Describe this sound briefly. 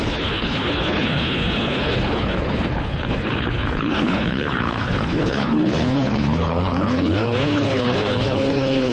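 450-class motocross bike engine heard from an onboard camera, its pitch rising and falling over and over as the rider works the throttle and shifts through the gears at race speed, with a noisy rush of wind and track noise underneath.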